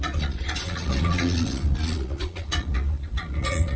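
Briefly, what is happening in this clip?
Metal well chain rattling and clinking as it is paid out over the well rim to lower the bucket into a deep well.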